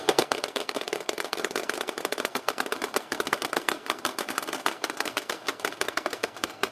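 Rapid, irregular bursts of machine-gun fire from the mounted guns of navy assault boats, many shots a second, with the first shot the loudest. The firing stops shortly before the end.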